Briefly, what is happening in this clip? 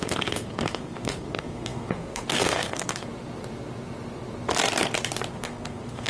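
Clear polypropylene bread wrapper crinkling in irregular bursts as the packaged hot dog is handled and turned over, with short quiet pauses between.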